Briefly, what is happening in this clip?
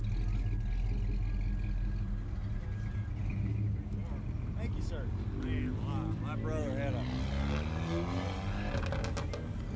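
A motor vehicle engine idling, a steady low hum.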